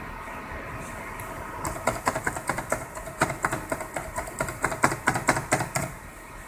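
Laptop keyboard keys on the numeric keypad tapped in a quick run of plastic clicks, starting about one and a half seconds in and stopping about four seconds later.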